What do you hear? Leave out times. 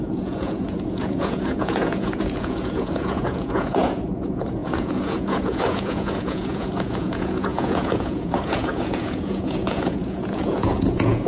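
Plastic-wrapped bubble-wrap parcel being handled and cut open with scissors: crinkling and rustling of the plastic, broken by a few sharp clicks.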